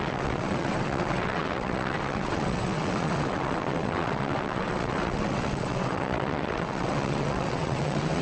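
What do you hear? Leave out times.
DJI F550 hexacopter's six electric motors and propellers droning while it hovers, heard from the onboard camera; the hum wavers in pitch as the motors keep adjusting against the wind. Wind rushes over the microphone, and a thin high whine holds steady.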